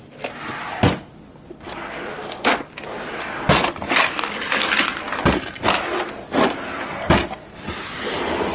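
Drawers of an IKEA Alex drawer unit pulled open and pushed shut by hand, sliding along their runners, with several sharp knocks as they close.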